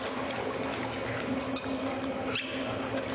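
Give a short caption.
Aqua Pacer underwater treadmill running with a steady hum, water splashing around the dogs' legs, and many short high squeaks and clicks.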